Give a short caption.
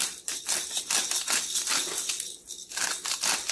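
Black pepper grinder being twisted over a pot: a fast, uneven run of crunching clicks as peppercorns are cracked.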